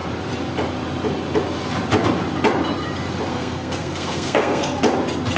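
A string of about a dozen irregular sharp knocks of steel on steel, in the manner of hammer blows on the bucket's pins and linkage during an excavator bucket change, over the steady idle of the Hitachi EX200's diesel engine.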